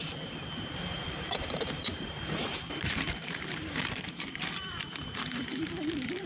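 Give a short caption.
Crinkling and sharp clicks of a plastic zip-lock bag of ground coffee being opened and handled.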